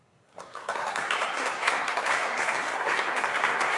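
Audience applauding: the clapping begins about half a second in, swells quickly and then holds steady.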